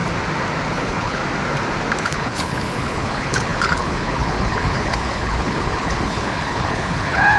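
Steady outdoor rushing noise, with a few faint clicks around the middle and a short call that rises and falls near the end.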